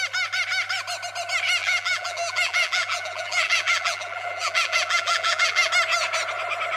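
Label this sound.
bird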